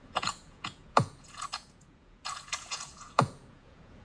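Irregular computer mouse clicks and short clattery bursts of desk handling, a handful of sharp clicks a second or so apart.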